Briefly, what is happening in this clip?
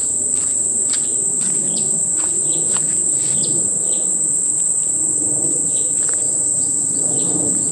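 A steady, high-pitched insect drone with no break, over regular footsteps on a dirt track.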